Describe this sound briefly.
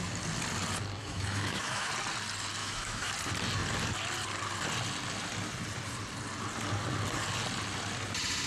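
Mini Cooper slot cars running on a plastic track: a steady high hiss and buzz from their small electric motors and guide braids, with sharp clicks now and then.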